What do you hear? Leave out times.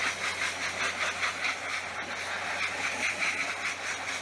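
DB500 Dustless Blaster nozzle spraying wet crushed-glass abrasive onto a steel car guard: a loud, steady hiss.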